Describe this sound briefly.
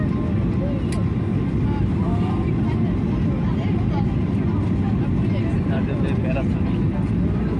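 Cabin noise of a jet airliner descending on approach, heard from a window seat: the engines and rushing air make a loud, steady low hum at an even level. Faint passenger voices talk underneath.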